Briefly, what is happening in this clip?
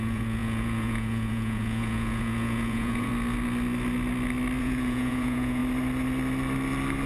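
Moto3 racing motorcycle engine heard onboard, held at high revs under load with a steady pitch that creeps slowly upward.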